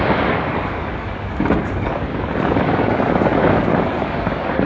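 Distant fireworks: a continuous rumble of overlapping bursts, with a sharper bang about one and a half seconds in and another near the end.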